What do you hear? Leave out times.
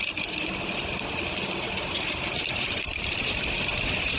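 Steady rushing of river water heard through an outdoor webcam microphone, a constant even hiss with some low rumble underneath.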